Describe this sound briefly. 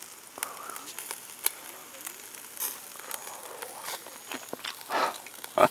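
Close-up chewing of a grilled chicken-skin skewer (yakitori), crisp crunches and wet mouth sounds.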